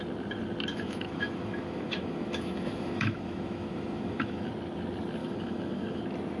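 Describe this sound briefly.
Handling noise from a plastic pan/tilt IP camera and its cable being turned over in the hands: a few sharp clicks and taps.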